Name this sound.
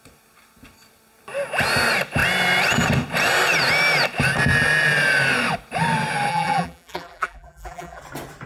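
pole saw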